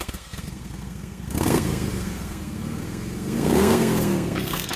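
A vehicle engine sputters into life, settles into a steady run, gets louder about one and a half seconds in, and is revved once about three and a half seconds in, its pitch rising and then falling.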